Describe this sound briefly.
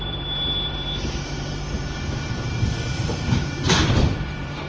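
Steady hum of a regional train heard from inside the carriage while it stands at the platform.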